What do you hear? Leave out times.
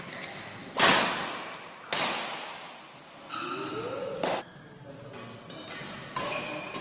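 Badminton rally in a large hall: rackets strike the shuttlecock at irregular intervals.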